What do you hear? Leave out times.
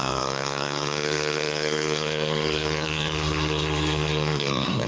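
The single-cylinder four-stroke engine of a 70cc Honda motorcycle revved hard and held at high revs while the bike stands still, its doubled rear tyres spinning on the asphalt in a burnout.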